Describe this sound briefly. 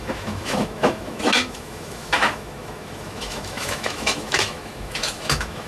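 Irregular light clicks and taps, a dozen or so.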